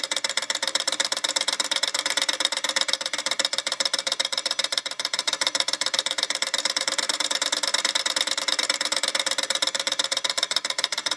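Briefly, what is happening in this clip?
Alcohol-fired model Stirling engine running, its piston and crank linkage giving a rapid, even clatter.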